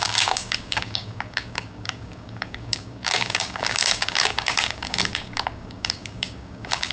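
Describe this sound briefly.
Clear plastic wrapping on a sealed pack of card sleeves crinkling as the pack is handled and turned over in the hands.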